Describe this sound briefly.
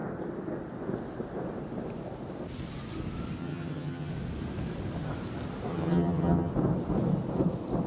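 Thunder rumbling almost without pause, swelling and easing, with a few sharper cracks, over steady rain. A siren wails through it.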